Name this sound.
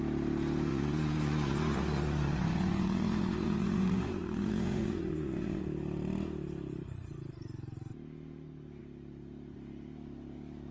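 ATV engine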